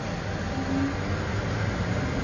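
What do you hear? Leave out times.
Road and engine noise inside the cabin of a moving passenger vehicle, a steady low rumble that grows gradually louder.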